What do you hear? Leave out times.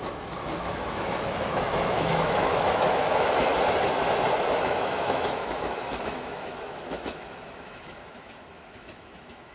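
A diesel locomotive of the SU160 class (Newag Gama) hauling a passenger train past at speed.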